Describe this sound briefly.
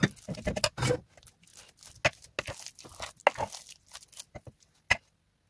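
Soft boiled chana dal being mashed.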